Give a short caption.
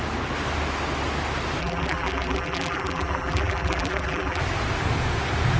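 Steady rushing of a shallow mountain stream.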